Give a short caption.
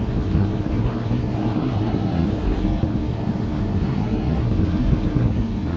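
Surf breaking and washing on a sea beach, mixed with wind buffeting the microphone in a steady low rumble.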